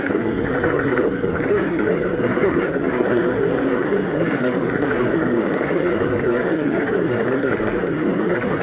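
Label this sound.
RC plane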